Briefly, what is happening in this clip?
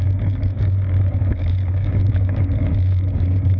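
Deep, steady rumble of a bicycle riding over wet pavement, picked up by a seat-post-mounted GoPro Hero 2: road and tyre vibration carried up the frame, mixed with wind, with a few faint knocks from bumps.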